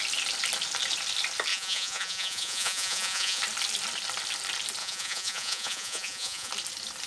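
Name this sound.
frying food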